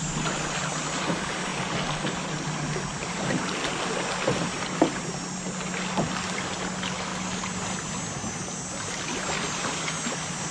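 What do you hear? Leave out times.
Small water sounds against a kayak's hull with light wind, and a few soft knocks.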